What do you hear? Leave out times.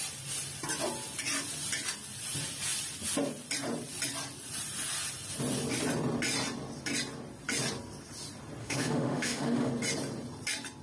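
Metal spatula stirring and scraping grated coconut around an aluminium wok as it dry-roasts for serundeng: a continuous rustling scrape with frequent sharp clicks of the spatula against the pan.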